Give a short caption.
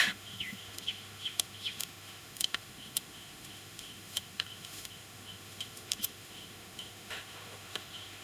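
Kitchen knife cutting limes on a wooden board: scattered sharp taps of the blade on the wood.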